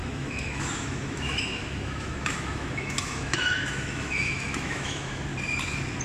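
Badminton hall ambience: a few sharp racket strikes on shuttlecocks around the middle, short high squeaks of shoes on the court mats, and a steady low hum of the hall.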